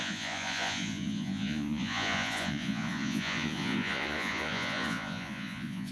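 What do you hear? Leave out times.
Airbus A320's two IAE V2500 turbofan engines at takeoff thrust during the takeoff run: a loud, steady rush of jet noise.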